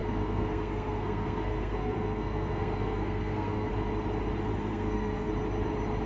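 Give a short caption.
Newag Impuls 2 electric multiple unit running between stations, heard from inside the passenger car: a steady rolling rumble of wheels on rail with a few steady electric tones above it.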